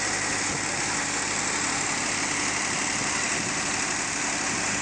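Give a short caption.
Massey Ferguson 7250 DI tractor's diesel engine running steadily at a little over 1,000 rpm, driving a Shree Ganesh multi-crop thresher whose drum and blower add a steady whir and hiss.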